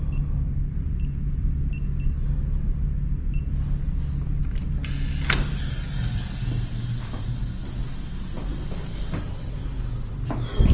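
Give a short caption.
Truck engine idling with a steady low rumble.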